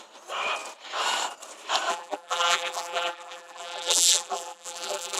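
A young dog gripping and tugging a jute bite pillow in its first bite session, heard as a string of short, rough, noisy bursts about once or twice a second. One much louder, sharp hissing burst comes about four seconds in.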